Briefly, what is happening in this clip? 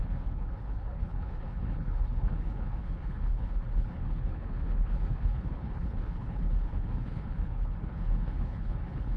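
Jeep Wrangler driving with the windows down: steady wind rush through the open cabin over a low road and engine rumble.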